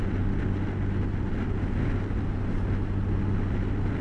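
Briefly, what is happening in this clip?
Honda Gold Wing's flat-six engine running steadily at road speed, mixed with wind rush.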